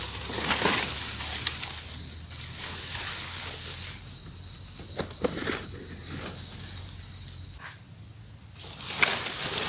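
Rustling and crackling of dry leaves and grass as a gloved hand works through the forest floor picking mushrooms, with a steady high insect drone behind it that stops about three quarters of the way through.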